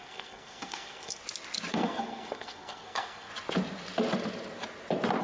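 A plastic seat lid on a coin-operated animal ride-on car being handled and shut by hand: a string of separate knocks and thuds, the loudest about two seconds in and near the end.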